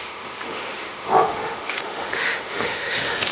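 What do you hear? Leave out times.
A dog sniffing and snuffling as it noses a rubber Kong treat toy around a hard floor, with scattered knocks and scuffs of the toy.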